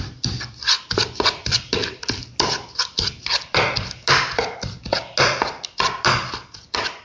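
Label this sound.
spoon and bowl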